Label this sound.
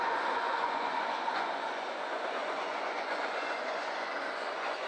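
freight train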